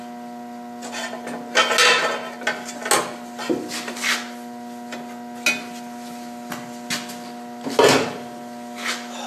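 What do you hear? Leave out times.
A ratchet and loose metal parts clicking and clinking as the air cleaner housing is unbolted and lifted off a welder/generator's engine, with a few louder clanks, over a steady hum.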